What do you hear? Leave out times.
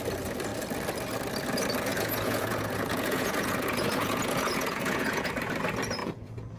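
Homemade mini bulldozer's drive motors whirring steadily with a low hum as its steel tracks clatter over gravel.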